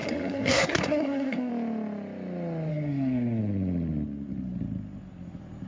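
Nissan 350Z's VQ35 V6 revved twice in quick succession, each rev set off by loud exhaust bangs from a flame-spitting exhaust. The revs then fall slowly back over about three seconds to a low idle.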